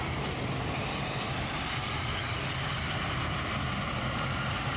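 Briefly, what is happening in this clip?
Airplane engines running loud, with several whining tones that slowly fall in pitch.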